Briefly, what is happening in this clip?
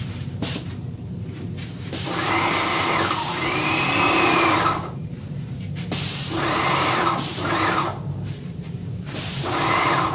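Paint sprayer laying down the final heavy, wet coat of polyurethane: a steady low hum.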